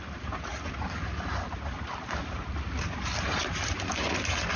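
Crinkly collaged paper pages of a handmade junk journal being handled and turned, rustling and crackling faintly at first and more from about two and a half seconds in, over a faint steady patter of rain on a shed roof.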